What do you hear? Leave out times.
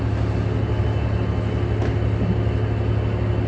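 Diesel railcar's engine heard inside the passenger cabin: a steady low drone with a constant hum over it, unchanging throughout.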